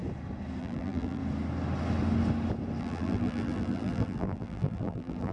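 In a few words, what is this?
tractor engine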